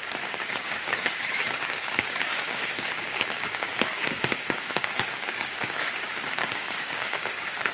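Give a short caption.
Steady heavy rain, a dense patter of close drops that keeps up without a break.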